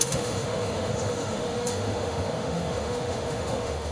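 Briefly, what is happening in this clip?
Workshop machine running with a steady hum, with a few light metallic clinks.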